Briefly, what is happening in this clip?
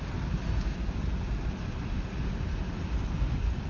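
Steady low engine and road rumble inside the cabin of a four-wheel-drive vehicle driving slowly along a rutted dirt track.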